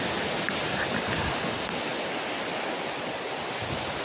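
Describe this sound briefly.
Steady outdoor wash of wind and distant ocean surf.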